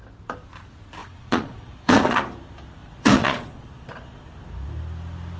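Hammer striking the sheet-steel front apron of a VW Beetle to knock out dents: a few light taps, then two loud blows about a second apart. A low steady hum comes in near the end.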